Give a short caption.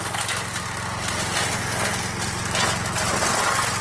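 A Vezdekos TS 1000 walk-behind brush mower's small engine runs steadily under load while its cutter shreds brush and saplings.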